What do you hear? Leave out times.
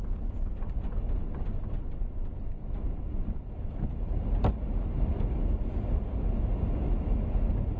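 Wind buffeting the microphone in the rain.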